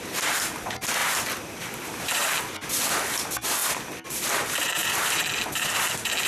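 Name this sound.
broom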